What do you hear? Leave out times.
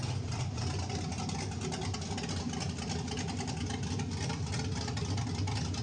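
6.0-litre LQ4 V8 with a Stage 3 camshaft running steadily after being fired up.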